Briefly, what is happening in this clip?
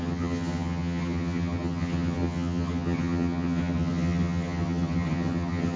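A large vintage stationary engine running steadily, with a loud low mechanical drone.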